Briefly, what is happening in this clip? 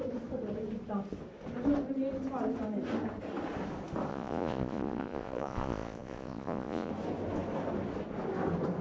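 Indistinct talking from several people, with occasional scuffs and knocks as they scramble over rock in a narrow cave passage.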